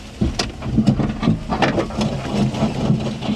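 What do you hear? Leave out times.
1992 Daihatsu Hijet mini-truck's 660cc three-cylinder engine running as it drives over a rough wooded trail, heard inside the cab, with frequent knocks and rattles from the bumps.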